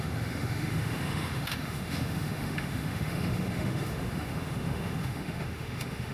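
Steady low background rumble, with one sharp click about a second in.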